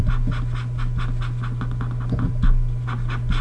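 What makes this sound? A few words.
stylus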